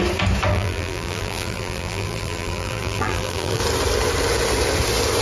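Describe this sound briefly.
A few kitchen handling knocks and clunks.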